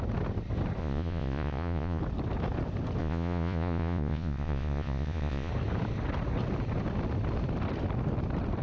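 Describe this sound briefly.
Honda Africa Twin motorcycle riding along a dirt forest road: wind rushing over the microphone covers a steady low engine hum, with no let-up throughout.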